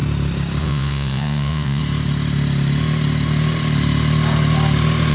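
Triumph Street Triple RS's inline three-cylinder engine idling steadily through an aftermarket Spark exhaust, the note swelling slightly near the end.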